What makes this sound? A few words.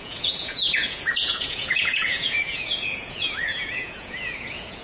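songbird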